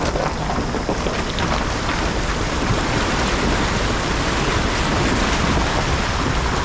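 Steady rushing and splashing of river water.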